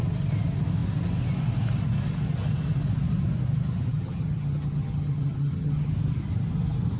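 Steady outdoor background rumble with a thin, steady high-pitched hiss above it and a few faint short chirps.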